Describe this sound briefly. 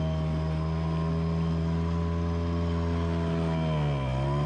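Yamaha 5 hp outboard motor running steadily at full throttle.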